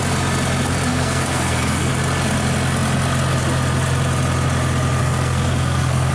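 Kubota DC70 combine harvester's diesel engine running loud and steady while the tracked machine crawls forward.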